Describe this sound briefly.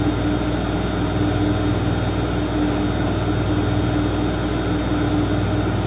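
Siemens Siwamat iQ front-loading washing machine running.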